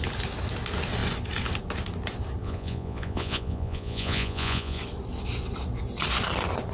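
Pages of a hardcover picture book being handled and turned: faint paper rustles and light taps, then a louder rustle as a page is lifted and turned near the end.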